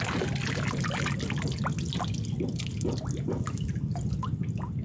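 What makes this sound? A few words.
dripping water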